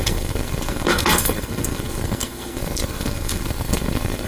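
A person eating: a loud short smack about a second in, then a few faint light clicks.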